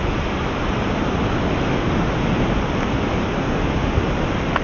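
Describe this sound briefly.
Ocean surf washing onto a beach.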